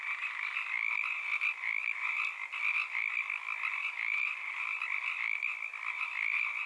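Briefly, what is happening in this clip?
A dense chorus of frogs calling without a break.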